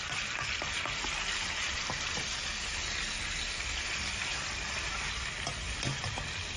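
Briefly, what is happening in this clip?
Potato slices sizzling in oil in a frying pan, stirred with a wooden spatula.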